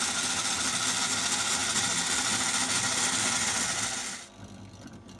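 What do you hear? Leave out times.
Merkur metal construction-set model of one engine cylinder running: a steady, dense whirring clatter from its spinning crankshaft, flywheels and valve gear.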